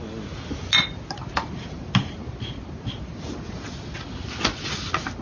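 A small ceramic paint dish set down on a hard tabletop with a sharp, ringing clink about half a second in, followed by several lighter clicks and taps. Near the end, a soft rustle of the sheet of rice paper being slid across the table.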